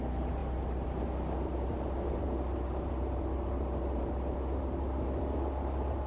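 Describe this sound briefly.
Powerboat engine running at speed, a steady drone over a low rumble and the rush of the wake.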